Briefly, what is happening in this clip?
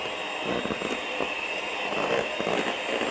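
Electric hand mixer running with a steady whine, its beaters churning a thick butter, margarine and egg-yolk dough in a stainless steel bowl.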